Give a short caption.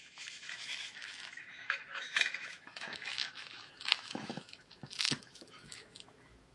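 Mylar crinkle-ball toys crinkling and crackling as kittens bat, pounce on and chew them: an irregular, uneven rustle full of sharp little clicks that swells and fades in bursts of play.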